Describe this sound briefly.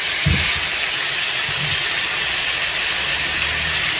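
Ground meat and bell peppers sizzling in a skillet, with a steady frying hiss. A wooden spatula stirs the food, scraping and knocking against the pan in frequent irregular taps.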